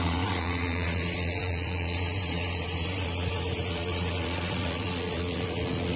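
Steady rush of strong wind and heavy rain, with a low steady hum underneath.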